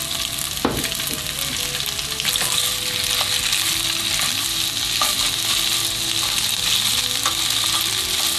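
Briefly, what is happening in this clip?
Thin-sliced pork sizzling in hot oil in a nonstick frying pan as it is stirred with chopsticks.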